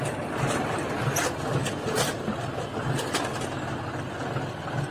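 John Deere 5050D tractor's three-cylinder diesel engine running with a steady low throb as the tractor drives along a rough dirt track, with a few sharp rattling clicks.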